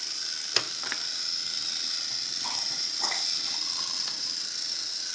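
Wooden toy trains clicking and knocking lightly on a wooden track: two small clicks about half a second in and another near the end, over a steady hiss.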